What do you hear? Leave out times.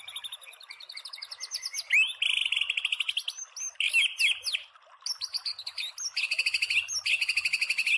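White-rumped shama (murai batu) singing loudly: fast machine-gun-like trains of repeated notes ('tembakan') mixed with whistled glides and trills, in phrases broken by short pauses, over a faint steady hiss.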